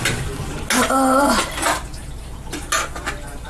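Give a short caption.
Metal kitchen utensils and cookware clinking and clattering as they are handled, with several sharp knocks.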